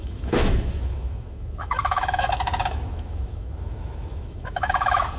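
A farmyard fowl calls twice, each a quick rattling call under a second long, the second near the end. A sharp knock about half a second in is the loudest sound.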